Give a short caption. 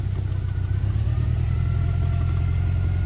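Lifted Toyota pickup's engine running at low crawling speed under load, its pitch rising and falling with the throttle as it works over a rough dirt climb.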